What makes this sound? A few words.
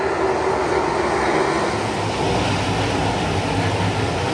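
sprint car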